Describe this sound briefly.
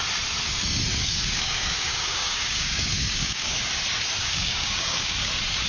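Abrasive blast nozzle hissing steadily as compressed air and grit blast rust and paint off a dump truck's steel tipper body, taking it back to bare steel, with an uneven low rumble underneath.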